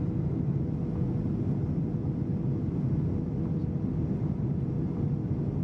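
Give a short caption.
Steady cabin noise of a Boeing 737-800 descending on approach, heard from a window seat over the wing: the CFM56-7B engines and the airflow run at an even level, with a constant mid-pitched hum in it.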